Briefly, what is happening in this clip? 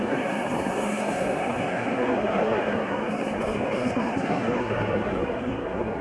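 Passenger coaches of a diesel-hauled train rolling past on the rails as it departs: a loud, steady rumble of wheels on track.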